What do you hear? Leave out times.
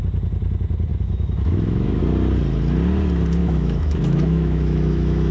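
Polaris RZR side-by-side's engine heard from the cab, chugging at low, steady revs while crawling over rocks.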